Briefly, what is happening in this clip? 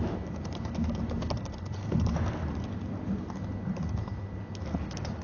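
Typing on a laptop keyboard: a faint, irregular run of key clicks over a steady low room hum.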